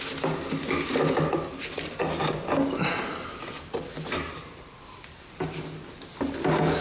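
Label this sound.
power tool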